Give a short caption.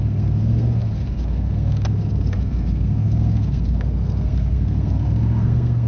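Four-wheel-drive pickup truck driving slowly on an ice-covered gravel road, heard from inside the cab: the engine's low note rises and falls as it speeds up and eases off, over steady tyre and road noise.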